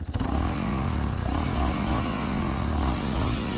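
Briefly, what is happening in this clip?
Yamaha Raptor 350 ATV's single-cylinder four-stroke engine idling.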